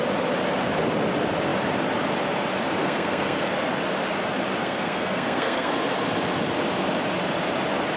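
Apple packhouse machinery running steadily, a dense clattering mechanical noise without let-up, with a short high hiss about five and a half seconds in.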